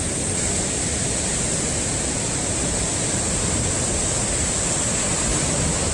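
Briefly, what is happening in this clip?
Heavy ocean surf breaking and churning over rocks.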